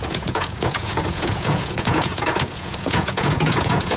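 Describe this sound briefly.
Rain and hail hitting the car's roof and windshield, heard from inside the cabin as a dense, irregular patter of sharp taps over the low drone of the moving car.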